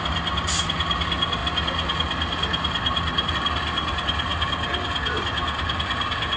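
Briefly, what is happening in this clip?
N scale model diesel locomotive running slowly while pulling a short cut of cars, giving a steady, even engine-like running sound.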